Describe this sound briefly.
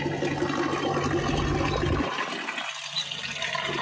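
Small fountain jet splashing steadily into a round water basin, a continuous even rush of falling water.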